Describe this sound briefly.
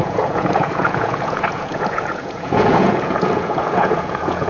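Wind and rough sea water washing and splashing around a small open boat at night.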